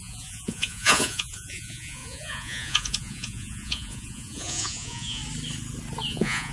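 Battered mushroom pieces sizzling faintly in hot oil in an aluminium pan as a wire-mesh skimmer lifts them out, with a few sharp clicks of the skimmer against the pan.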